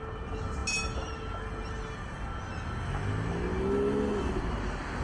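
Electric low-floor Cobra tram passing close by on street rails: a steady low rumble with a motor whine that rises in pitch around the middle. There is a short, sharp metallic ping about half a second in.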